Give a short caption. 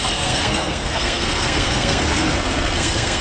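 Container freight train passing close by on the rails.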